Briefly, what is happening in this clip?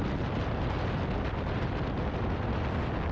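Steady vehicle running noise, with wind buffeting the microphone.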